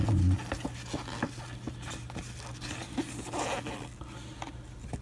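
Glossy paper pages of a printed instruction booklet rustling and sliding as they are handled and turned, with scattered light clicks and taps and a low thump just after the start.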